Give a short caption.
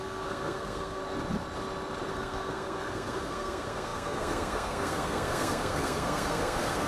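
Electric motor and pusher propeller of an AXN Floater Jet foam RC plane running steadily in flight, heard from a camera on the plane's nose.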